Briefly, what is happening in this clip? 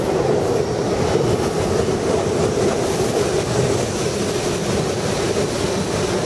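R62A subway train pulling into a station.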